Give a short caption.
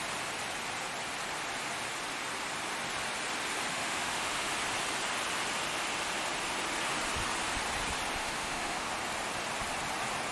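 Heavy rain falling steadily: a dense, even hiss of drops on roofs, walls and ground.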